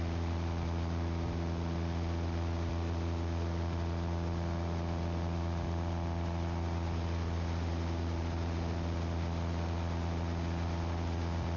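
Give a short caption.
Cessna 172's piston engine and propeller droning steadily in flight, heard from outside beneath the wing with airflow noise over it.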